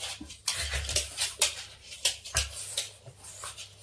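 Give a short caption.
A Boston terrier playing rough with a person's hand: noisy breathing and mouthing, with many sharp clicks and scrabbles of its claws on the hard floor.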